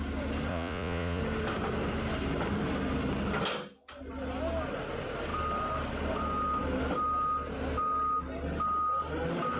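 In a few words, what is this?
excavator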